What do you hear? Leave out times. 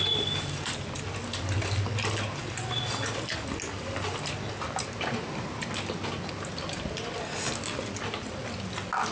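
Close-up eating sounds: a person chewing rice and curry eaten by hand, with soft wet mouth clicks throughout.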